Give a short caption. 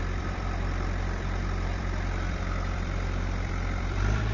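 Diesel engine of a JCB backhoe loader running steadily while its arm braces against a loaded sugarcane trailer to push it out of a rut.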